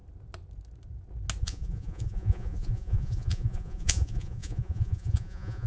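Crackling log fire: a low, steady rumble of flames that comes up after about a second and a half, with a few sparse, sharp pops.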